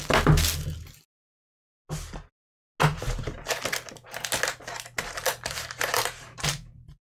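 Trading-card packs and their cardboard hobby box handled by hands in nitrile gloves: the packs being lifted out of the opened box, with crinkling and rustling in short irregular bursts and a pause of about a second near the start.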